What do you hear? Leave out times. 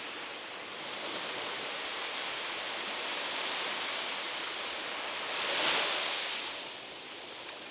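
Small waves breaking and washing up on a sandy shore.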